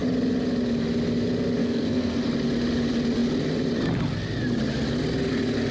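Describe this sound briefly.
The twin supercharged GM 598-cubic-inch big-block V8s of a 1998 Cigarette Racing Top Gun 38 offshore powerboat, running loud and steady at an even pitch with no revving.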